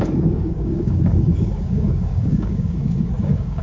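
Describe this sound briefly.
Airplane cabin noise heard from a window seat in flight.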